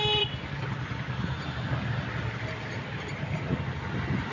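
A vehicle horn beeps once, briefly, right at the start, over the steady low rumble of motor vehicle engines running close by in slow traffic.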